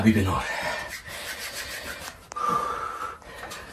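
A man's short voiced exclamation right at the start, then soft breathing and gasps as he sits in the sauna's heat.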